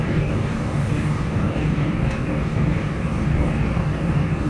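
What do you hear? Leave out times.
Hamburg U-Bahn DT4 metro train heard from inside the car while running along the track: a steady rumble of wheels on rail with a faint steady whine and an occasional click.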